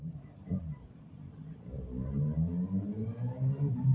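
Kawasaki ZX-6R inline-four sportbike engine running at low revs as the bike rides closer, growing steadily louder from about halfway through.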